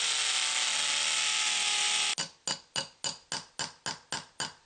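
A power tool runs at steady speed for about two seconds and cuts off abruptly. A hammer then strikes a steel rebar bar about ten times in a fast, even rhythm, each blow ringing, driving it into the ground for a concrete footing.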